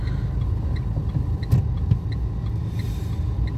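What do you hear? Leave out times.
Low rumble of a car heard from inside the closed cabin.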